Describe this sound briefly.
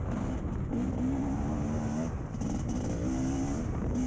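Motocross bike engine running hard around a track, its pitch rising and falling again and again as the throttle is opened and closed through corners and straights, with heavy wind rushing over the camera microphone.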